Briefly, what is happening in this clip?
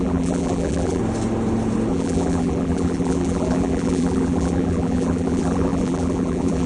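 Electric arc welding on steel, the arc crackling and sizzling steadily without a break, over a constant low machinery hum.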